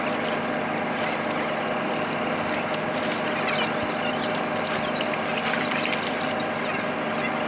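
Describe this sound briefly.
A steady mechanical hum with several fixed tones, like an engine running nearby.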